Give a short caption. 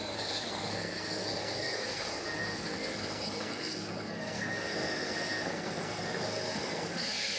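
Gas-powered walk-behind road saw cutting pavement: a steady, loud, high grinding whine from the blade over the engine's running.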